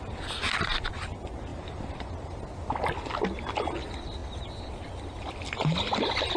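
Water splashing in three short bursts, the loudest about half a second in: a hooked golden trout thrashing at the surface as it is played in.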